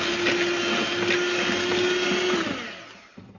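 Electric hand mixer beating eggs and sugar in a plastic bowl, a steady motor whine with the whir of the beaters. About two seconds in it is switched off and winds down, and a single knock follows near the end.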